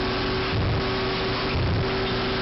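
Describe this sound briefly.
A steady electrical hum over an even hiss.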